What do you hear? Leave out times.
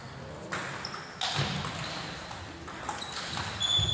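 Table tennis rally: the hollow clicks of a celluloid ball striking paddles and the table, many in irregular succession, with a few short high squeaks among them.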